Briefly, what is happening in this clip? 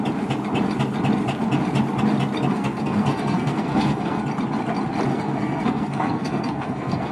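Ruston Proctor steam traction engine on the move.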